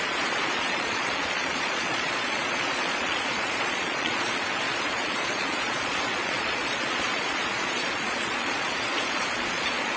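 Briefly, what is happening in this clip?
Heavy rain falling steadily on gravel and puddled ground, an even dense hiss of drops with no let-up.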